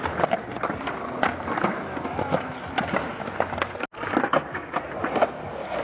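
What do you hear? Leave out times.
Skateboard wheels rolling on concrete, with frequent sharp clacks of boards hitting the ground.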